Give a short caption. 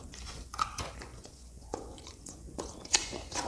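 Close-miked chewing and biting: wet mouth sounds from eating soft Maggi noodles, with crunchy bites into a fried aloo matar samosa's pastry crust.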